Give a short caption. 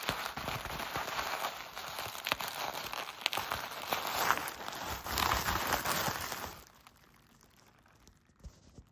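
Plastic bubble wrap crinkling and crackling as hands pull and squeeze it while unwrapping.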